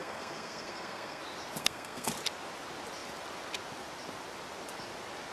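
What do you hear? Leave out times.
A few sharp snaps and cracks of twigs and dead branches under a bull elk's hooves as it walks off through downed timber.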